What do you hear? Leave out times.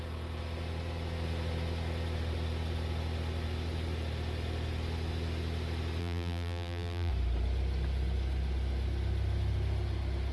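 Honda Accord VIII's 2.4-litre K24Z3 four-cylinder, heard at its homemade cold-air intake behind the front bumper (flexible chimney-duct pipe, OEM air filter, intake resonator removed). It idles steadily.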